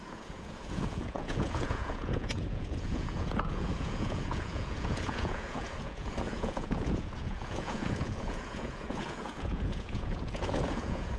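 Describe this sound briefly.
Titanium hardtail mountain bike riding down forest singletrack, heard from a handlebar-height action camera. There is a steady rush of wind on the microphone and tyres rolling over dirt and dry leaves. Scattered sharp knocks and rattles come from the bike over bumps.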